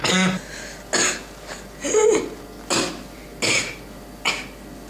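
A boy coughing in a fit, short harsh coughs about once a second, about six in all. He is a child patient in respiratory distress with suspected acute pneumonia.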